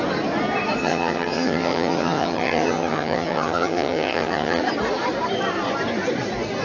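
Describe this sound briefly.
Crowd chatter: many overlapping voices talking at once, steady, with no single clear speaker.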